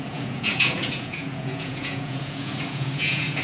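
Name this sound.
clothes hangers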